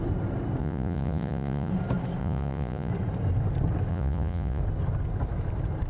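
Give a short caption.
Car engine and tyre noise heard from inside the cabin while driving: a steady low rumble, with faint scattered ticks.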